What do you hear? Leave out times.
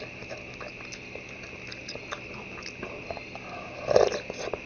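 Close-up eating sounds: chewing and slurping duck blood, enoki mushrooms and spicy hotpot broth, with small clicks of plastic chopsticks and a metal spoon against the metal pot.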